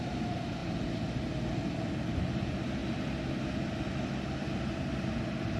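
Diesel engines of two Yanmar rice combine harvesters running steadily as the machines drive slowly across a wet field, a continuous drone with a high whine that drifts slightly lower.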